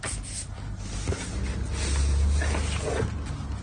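Paper craft instruction sheets being handled and laid down: faint rustles and light taps, with a soft low rumble for about a second in the middle.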